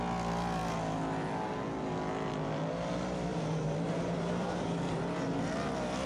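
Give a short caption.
Speedway race car engines running on a dirt oval, several at once, their pitch rising and falling continuously as the cars accelerate and back off through the corners.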